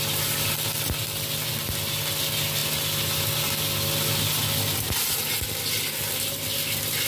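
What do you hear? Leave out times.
Cumin seeds sizzling in hot oil in a steel pot, stirred and scraped with a wooden spatula.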